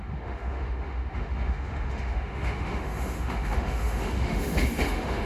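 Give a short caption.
RA-2 diesel multiple unit approaching and passing close by, getting steadily louder.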